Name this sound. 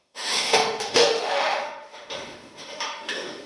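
tile cutter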